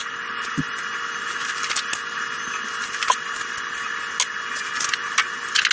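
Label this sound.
clecos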